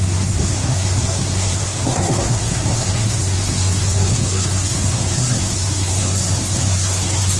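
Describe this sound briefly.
Paneer cubes deep-frying in a basket fryer: hot oil sizzling over a steady low hum, with a few short louder bursts.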